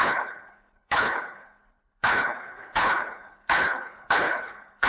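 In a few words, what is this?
pistol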